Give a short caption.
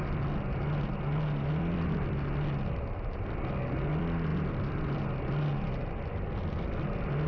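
Vehicle driving along a road: steady engine and road noise, with a low engine hum that rises and falls as the speed changes.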